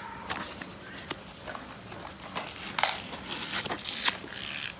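A fingernail picking and scratching at packing tape on a cardboard box, with a handful of short scrapes and small crackles as the tape edge lifts.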